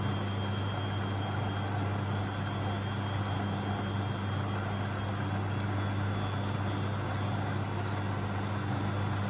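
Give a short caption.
Beko WMB81341LS washing machine's pump running with a steady low hum as water pours and swirls through it.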